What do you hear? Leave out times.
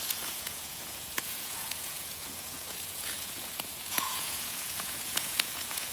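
Pork sizzling over hot charcoal on a grill: a steady hiss scattered with frequent sharp pops and crackles as the fat spits.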